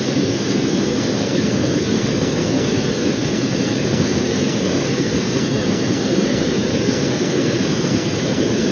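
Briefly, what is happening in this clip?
Waterfall pouring into its plunge pool: a steady, unbroken rush of falling water with a deep, full tone.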